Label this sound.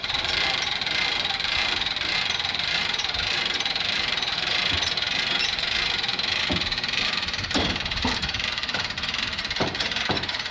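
winch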